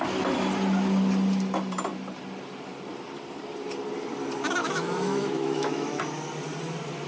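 Metal clinks and knocks as a gear shaft is set into a lathe's four-jaw chuck and the chuck key is worked, with several sharp strikes. Under them runs a steady droning hum that rises in pitch about halfway through.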